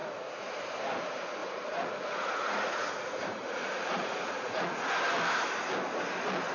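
D52-class 2-8-2 steam locomotive hissing steam from around its cylinders, a steady hiss that swells slightly about four and a half seconds in.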